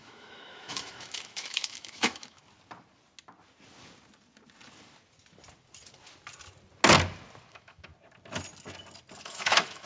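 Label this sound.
keys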